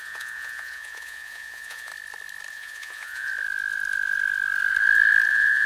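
A frog calling in one long, continuous high trill that grows louder after about three seconds, with faint scattered clicks.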